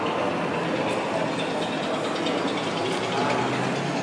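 Steady background din of a large indoor exhibition hall, with no single distinct event.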